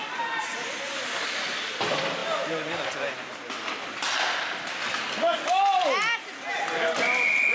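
Rink-side spectators at a youth ice hockey game shouting and calling out over the play, with sharp knocks of sticks and puck against the boards. A short steady whistle sounds about seven and a half seconds in, fitting a referee stopping play.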